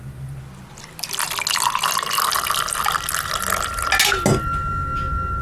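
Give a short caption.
Liquid poured from a kettle into a ceramic mug, the pouring sound rising in pitch as the mug fills.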